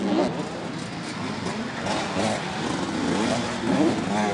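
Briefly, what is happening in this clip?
Several motocross bikes racing, their engines revving up and backing off over and over and overlapping one another, with a few short sharp cracks.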